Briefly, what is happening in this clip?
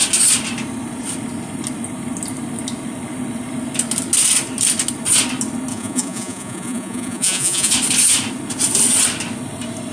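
Aluminium foil crinkling and rustling in repeated bursts as it is handled.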